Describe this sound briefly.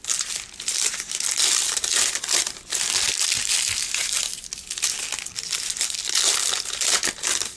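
Foil wrappers of 2018 Panini Unparalleled football card packs crinkling and tearing as they are ripped open by hand, in repeated bursts of crackling.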